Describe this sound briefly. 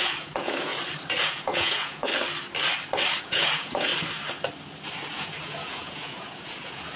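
Wooden spatula stirring raw popcorn maize kernels through hot oil in a pan.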